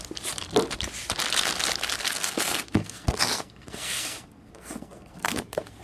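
Plastic wrapping crinkling and tearing as it is pulled off a trading-card box, with a few sharp knocks along the way.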